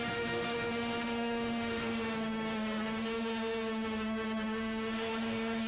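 A small 250 mm quadcopter's electric motors and propellers, heard from its onboard camera, humming loud and close at a steady pitch as it hovers.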